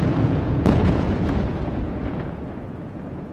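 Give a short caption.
Aerial firework shells bursting in a professional display: four loud, sharp bangs at uneven gaps, each trailing off in a rolling rumble that fades before the next.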